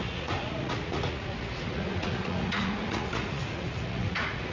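Steel ladle clinking against steel serving bowls and the rim of the big pot as paye broth is ladled out: about six short, sharp clinks, spaced unevenly, over a steady background din.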